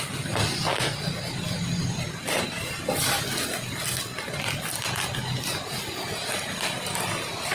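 Dry grass and soil rustling and crackling as termite mushrooms are dug out of a termite mound and pulled up by hand. Scattered sharp snaps and clicks run through it, the loudest about half a second in.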